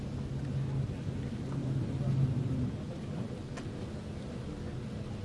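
Steady low rumble with a droning hum that is loudest in the first half and fades out about three seconds in.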